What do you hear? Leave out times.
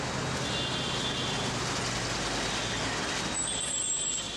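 Busy street traffic with buses, cars and auto-rickshaws passing.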